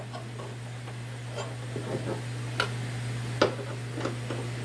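Screws being driven by hand into the lathe's mounting board: a handful of light, sharp clicks and ticks of metal hardware, over a steady low hum.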